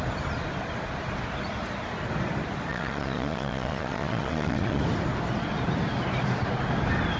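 Steady low rumble of fire apparatus engines running at a fireground.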